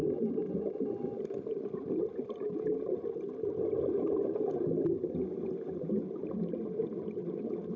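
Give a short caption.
Underwater ambience picked up by the camera on a shallow reef: a steady, swelling rumble of moving water with scattered faint clicks.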